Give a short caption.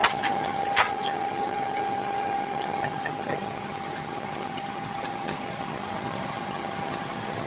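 Airbus A321 cockpit sound while lining up for take-off: a steady whine with scattered sharp clicks.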